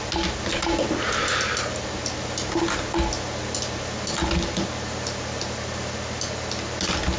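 Scattered clicks and taps of a computer keyboard and mouse, in small clusters every second or two, over a faint steady low hum.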